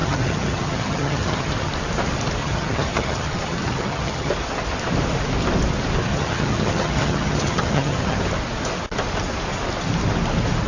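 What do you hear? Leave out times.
Steady rain falling on a car's windshield, with thunder rumbling low underneath.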